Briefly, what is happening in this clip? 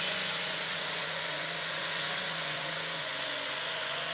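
Farmall pulling tractor's turbocharged diesel engine at full power, hauling the sled on a tractor-pull run.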